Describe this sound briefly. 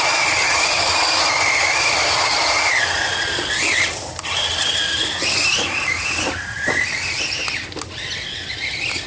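Electric RC car's Titan 550 12-turn brushed motor and drivetrain whining under throttle.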